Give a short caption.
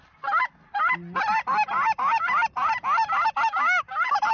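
A dense chorus of snow geese calling, many short high honks overlapping without a break.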